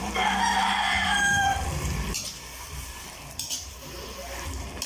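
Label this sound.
rooster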